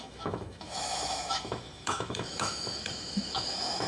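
Gas hissing from a portable cartridge stove as its valve is opened, with several sharp igniter clicks from about two seconds in while the burner has not yet caught.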